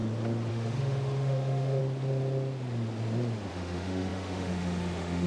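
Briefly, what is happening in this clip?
Outboard motor of a PVC water-jet boat running a river rapid. Its pitch repeatedly drops and climbs again as the throttle is eased and reopened, over the steady rush of white water.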